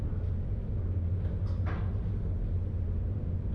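Eatery background noise: a steady low hum with three short clatters about two seconds apart.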